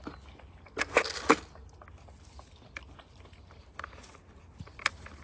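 Dalmatians nosing and mouthing a plastic treat-dispensing puzzle toy full of kibble. A quick cluster of sharp plastic clicks and rattles comes about half a second in and is the loudest part, then scattered single clicks and chewing follow.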